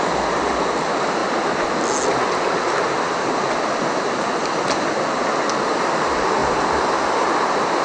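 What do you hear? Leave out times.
Fast, muddy river water rushing steadily over rocks and through small rapids.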